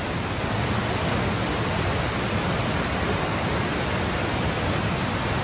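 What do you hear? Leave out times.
Steady rushing of flowing water, like a fast stream or small waterfall, with no single event standing out.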